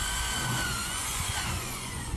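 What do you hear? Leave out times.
Handheld corded electric drill running at speed with a high motor whine, drilling at the steel floor channel of a wall panel.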